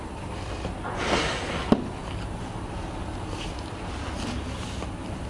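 Sunglasses packaging handled by hand: a short rustling swish, then a single sharp click a little over one and a half seconds in, with a few faint rustles after, over a steady low background rumble.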